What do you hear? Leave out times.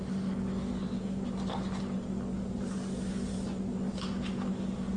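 Stiff printed paper being handled: a folded lyric insert opened and turned.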